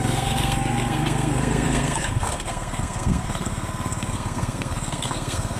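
A motor engine running steadily with an even firing pulse, louder for the first two seconds and then dropping back.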